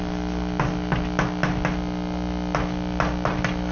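Chalk writing on a blackboard: a string of short, sharp taps and clicks as the strokes of an equation go down, about nine over the last three seconds, over a steady electrical hum.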